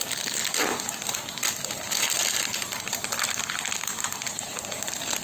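Plastic sachet of powdered milk being crinkled and torn open by hand: a run of small crackles, with one louder crackle about half a second in.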